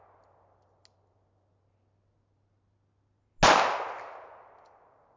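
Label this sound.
revolver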